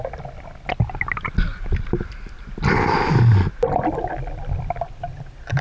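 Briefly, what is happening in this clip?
Muffled water sound heard underwater: gurgling and bubbling.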